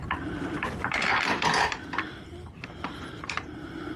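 Scattered metallic clicks with a short, denser rattle about a second in, as the steel handle of a Toro Power Max HD 828 OAE two-stage snowblower is raised and worked into place so its carriage-bolt holes line up.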